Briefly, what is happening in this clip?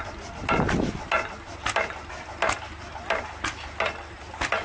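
Witte single-cylinder stationary gas engine running.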